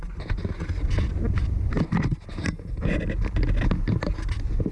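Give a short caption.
Handling noise from the camera being gripped and adjusted.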